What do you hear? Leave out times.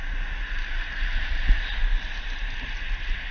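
Wind rumbling on the microphone over the steady hiss of road traffic, with a few brief low knocks.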